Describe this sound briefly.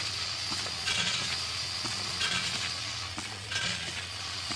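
Screw counting and packaging machine running: a steady low hum under a constant metallic rattle and clinking of screws.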